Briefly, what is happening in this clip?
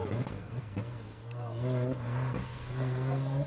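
Two rally cars passing one after the other at speed.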